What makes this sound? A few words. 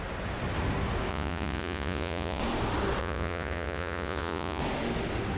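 sound effect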